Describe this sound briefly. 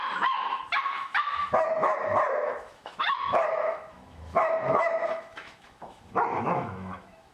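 Barbet puppy barking at the adult dog in play: a run of high-pitched, yappy barks in quick groups.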